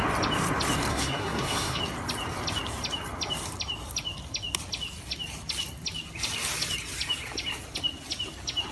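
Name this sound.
chirping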